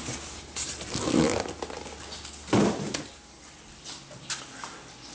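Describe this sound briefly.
Plastic shopping bag crinkling and rustling in irregular bursts as it is handled and cut open with scissors.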